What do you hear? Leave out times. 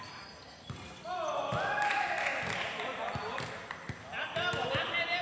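A basketball bouncing on a hard court, with repeated sharp impacts, under loud shouting and calling between the players.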